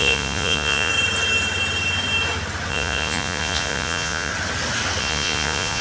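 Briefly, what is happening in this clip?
Auto-rickshaw engine running steadily amid the hiss of rain and traffic on a wet road.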